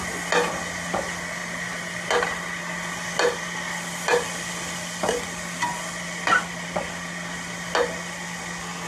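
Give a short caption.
Metal slotted spoon scraping and knocking against a stainless steel pan, about a dozen irregular clacks, as sautéing vegetables are stirred, over a steady faint sizzle.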